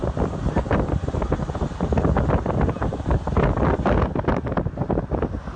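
Wind buffeting the microphone at an open window of a car moving along a road: loud, gusty rushing and rumbling that drops off sharply near the end.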